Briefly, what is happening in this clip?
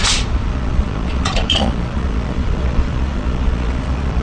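A few light metallic clinks.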